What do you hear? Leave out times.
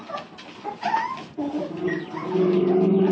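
Miniature beagle puppies, not yet six weeks old, whimpering and yipping in short high squeaks.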